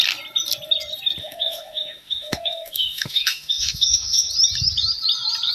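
Birds chirping: a short high chirp repeated over and over, lower calls in the first half, and a fast run of rising high notes in the second half.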